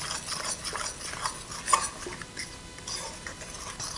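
Metal fork stirring eggs and buttermilk into flour in a ceramic mixing bowl, making batter. The fork gives quick, irregular clicks and scrapes against the bowl.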